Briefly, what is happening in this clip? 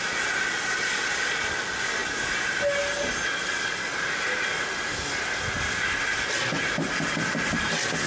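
Steam tank locomotive hauling passenger carriages.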